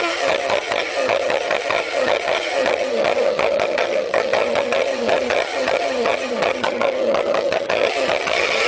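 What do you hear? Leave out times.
A sport motorcycle with its fairings stripped off, revved hard while standing still: the throttle is blipped over and over, so the engine note swings rapidly up and down.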